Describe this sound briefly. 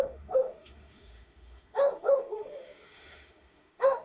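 A dog barking: about eight short barks, several in quick pairs.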